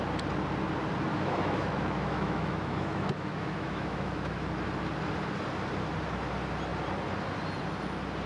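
Steady low engine drone: a hum of several held low tones over a constant rumble, with a single sharp click about three seconds in.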